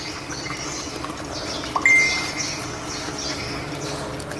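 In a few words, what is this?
bird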